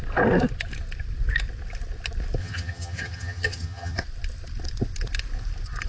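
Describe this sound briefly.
Water sloshing and gurgling around a swimmer's action camera at and below the surface, muffled underwater sound with a low rumble and many small clicks.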